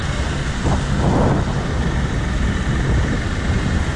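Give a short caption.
Road traffic passing on a busy suburban road, heard over a steady rumble of wind on the microphone.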